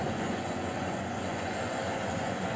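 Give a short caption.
Kubota DC-93 rice combine harvester working: its diesel engine and cutting and threshing machinery running steadily as it cuts through the standing rice, a dense mechanical drone with a faint steady whine.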